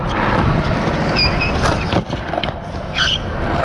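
Skateboard wheels rolling over rough concrete, a steady rumble. About two seconds in comes a sharp clack of the board striking the ground.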